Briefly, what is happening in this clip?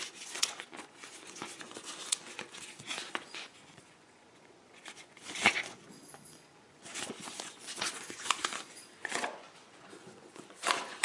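Paper and cardboard packaging of an iPhone 7 box rustling, sliding and crinkling as hands handle it: the paper documentation sleeve and the card accessory tray. Irregular rustles broken by short sharp taps and clicks.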